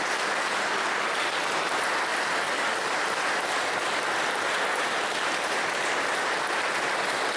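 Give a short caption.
Audience applauding.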